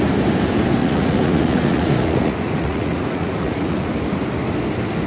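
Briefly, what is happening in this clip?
Shallow mountain river rapids, water rushing steadily over rocks.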